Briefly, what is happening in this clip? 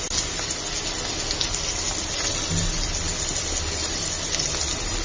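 Steady sizzling of tomato slices and halved boiled eggs frying in butter in a nonstick pan.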